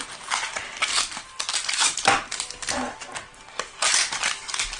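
A baseball-card pack wrapper being torn open and crumpled in the hands, irregular crinkling and crackling throughout.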